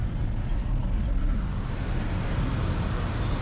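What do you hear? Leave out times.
Road traffic on a city street, with cars passing close by in a steady low rumble.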